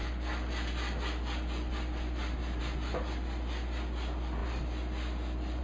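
Rapid rubbing strokes, about three or four a second, as a baking dish is greased with butter so the fruit crisp won't stick.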